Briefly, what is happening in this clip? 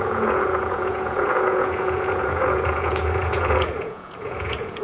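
Stepper motors in the joints of a 3D-printed robot arm whine as the arm moves, their pitch gliding as they speed up and settle into a steady tone.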